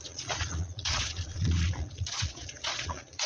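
Footsteps on a wet, rain-soaked dirt track, a step roughly every half second.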